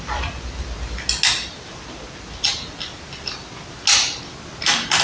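Light metallic clicks and clacks of a Husqvarna 390XP chainsaw's chain and guide bar being handled: about nine short, irregular clicks, the sharpest a little past three and a half seconds in.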